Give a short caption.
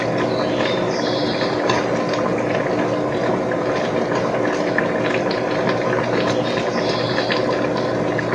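Tomato sauce simmering and bubbling around chicken thighs in a pan over a gas burner.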